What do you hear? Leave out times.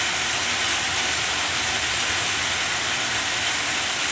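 Heavy rain falling steadily on banana plants: a dense, even hiss with no breaks or changes in level.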